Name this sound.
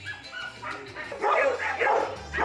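dog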